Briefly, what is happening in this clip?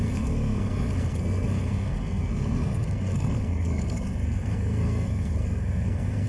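Honda Transalp motorcycle engine running steadily while it is ridden along an off-road track.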